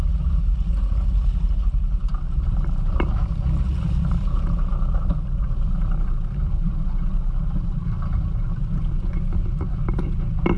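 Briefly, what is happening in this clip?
Outboard motor running as the boat travels over choppy sea, with a heavy low rumble of hull and water noise.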